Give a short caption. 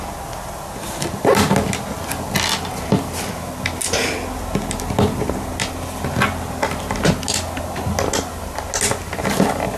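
Small grey Lego plates and bricks clicking and tapping as they are handled, pressed together and set down on a wooden table: faint, irregular clicks.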